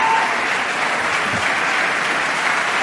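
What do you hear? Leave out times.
A large audience applauding in an auditorium.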